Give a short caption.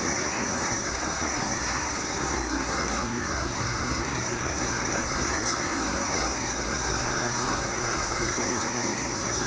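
Loud, steady machine-like roar with a low hum underneath, from the soundtrack of footage shot inside a warehouse packed with trucks, played back over an auditorium's speakers.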